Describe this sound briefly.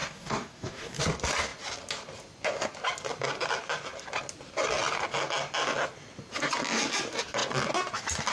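Small rubber balloons being handled, stretched and rubbed between the hands on a tabletop.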